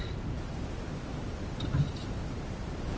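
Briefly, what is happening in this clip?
Scattered, irregular light clicks and knocks of hands and tools handling parts in an old Land Rover's engine bay.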